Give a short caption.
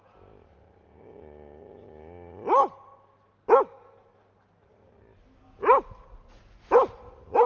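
Short dog barks, one or two at a time, about a dozen spread through the stretch, standing in for the costumed dog character's speech.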